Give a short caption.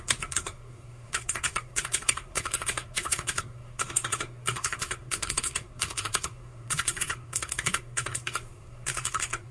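Keychron K6 wireless mechanical keyboard with red linear switches being typed on: rapid runs of keystroke clacks in bursts, broken by short pauses.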